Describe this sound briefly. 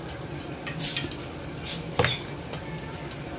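Battered chicken pieces deep-frying in a pot of hot oil: steady sizzling with many small crackles and pops.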